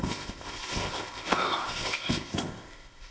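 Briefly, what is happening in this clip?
Plastic packaging rustling and crinkling as parts are unpacked from a cardboard box, with scattered clicks and clinks of metal parts.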